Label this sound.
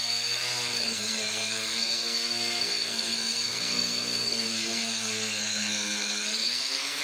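angle grinder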